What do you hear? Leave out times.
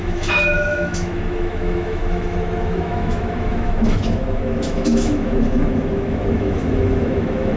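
Bordeaux line A tram running along the track: a steady rumble with the hum of its electric motors and a few sharp clicks.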